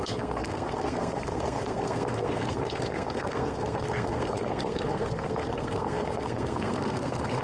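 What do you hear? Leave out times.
Hare stew with potatoes bubbling steadily in a pot at a boil, a continuous crackly bubbling.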